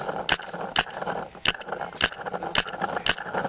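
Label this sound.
paintball marker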